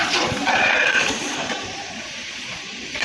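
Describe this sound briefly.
Metal slotted ladle clinking and scraping against an iron kadhai of frying boondi.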